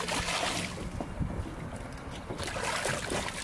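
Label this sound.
fish splashing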